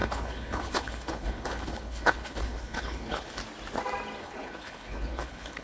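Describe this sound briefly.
Footsteps of people walking on a dirt and gravel trail, crunching at a walking pace, over a low rumble of wind or handling on the microphone.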